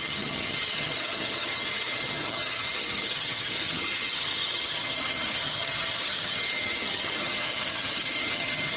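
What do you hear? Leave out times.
Linax K-30ENV electric concrete floor grinder running steadily, its rotating grinding head abrading a concrete floor, with its dust extractor running alongside; a constant high whine sits over the even grinding noise.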